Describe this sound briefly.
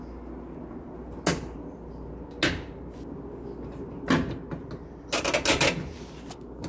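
Kenmore top-loading washing machine: a series of separate clicks as its control knobs are turned.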